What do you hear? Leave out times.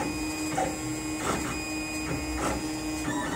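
Lulzbot TAZ 3 3D printer running a print: its stepper motors give off a steady, layered whine as the print head and bed move, with scattered light clicks.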